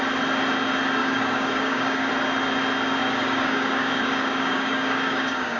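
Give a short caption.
850 W La Germania vacuum cleaner running steadily with a constant whine.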